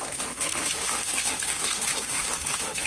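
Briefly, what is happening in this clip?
Garden hose spray nozzle running water onto a German Shorthaired Pointer's coat, a steady hiss with small splashes, while the dog pants.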